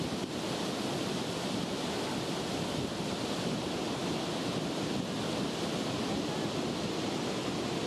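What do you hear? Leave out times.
Niagara Falls: the steady, unbroken rush of a great mass of falling water.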